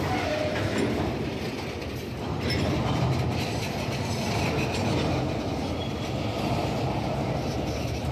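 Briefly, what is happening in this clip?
Freight train of tank cars and covered hoppers rolling past close by: steady rumble of steel wheels on the rails, with occasional clanks and a faint squeal.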